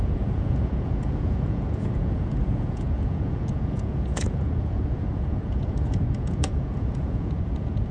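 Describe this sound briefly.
A car driving along a road, with a steady low rumble of tyres and engine.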